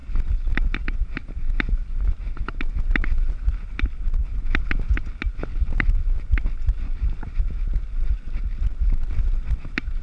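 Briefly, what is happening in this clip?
Mountain bike rolling fast over rough gravel and rock singletrack, with irregular clicks and clatters as the bike rattles over bumps and stones. A steady low wind rumble sounds on the microphone.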